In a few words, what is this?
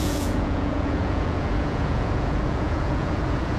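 spray gun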